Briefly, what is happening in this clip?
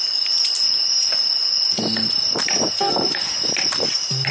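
Crickets chirring in a steady, continuous high drone.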